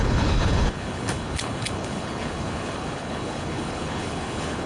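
Ocean surf breaking and washing against rocks, a steady hiss, after wind rumbling on the microphone for about the first second. Two short sharp clicks about one and a half seconds in.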